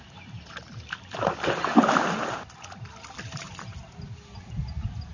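A person getting into a muddy pond: a loud splash of water about one and a half seconds in, lasting about a second, followed by softer water sloshing and low thuds near the end.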